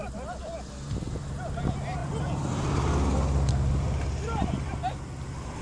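Players' shouts and calls carrying across an outdoor football pitch, over a low engine hum that comes in about a second in, swells for a couple of seconds and then fades.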